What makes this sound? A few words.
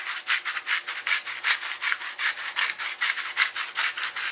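fork whisking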